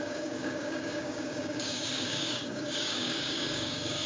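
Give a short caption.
Belt-driven wood lathe running with a steady hum.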